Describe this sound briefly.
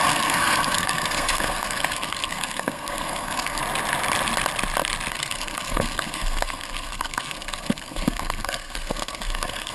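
Skis hissing through deep powder snow, with a constant crackle of snow and wind against the helmet camera's microphone.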